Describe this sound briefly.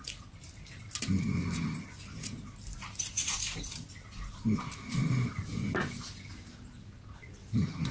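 A puppy making short, low whimpering sounds several times, mixed with faint crinkling of aluminium foil being pressed by hand. A single sharp tap.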